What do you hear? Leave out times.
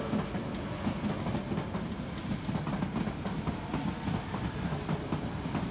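An Osaka Metro 21 series subway train runs past slowly as it comes into the station. Its wheels rumble and click over the rail joints, and its motor whine falls in pitch as it slows.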